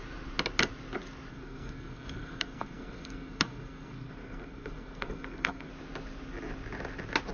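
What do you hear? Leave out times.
Scattered light clicks and taps of hands fitting a clear plastic wind deflector to a motorcycle fairing with a small bolt, nut and washer, over a steady low hum.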